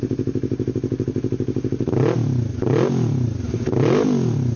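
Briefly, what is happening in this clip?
Yamaha R3's 321 cc parallel-twin engine through a replica Yoshimura R77 slip-on exhaust, idling.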